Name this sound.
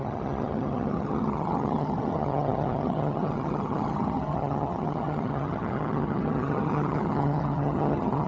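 vehicle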